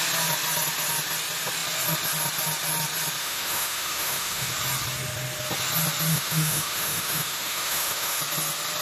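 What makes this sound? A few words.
angle grinder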